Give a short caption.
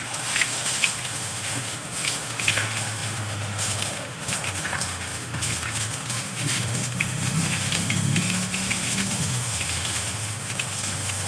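Water from a garden hose running and splashing onto a concrete floor and a wet dog's coat, with scattered sharper splashes.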